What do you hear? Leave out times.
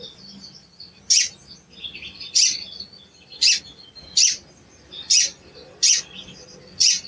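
Male olive-backed sunbird calling.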